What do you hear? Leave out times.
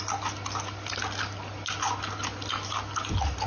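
Close-miked wet eating sounds of raw marinated shrimp: sucking, chewing and the shells being peeled by hand. Many small sticky clicks and crackles, a few sharper than the rest, over a steady low hum.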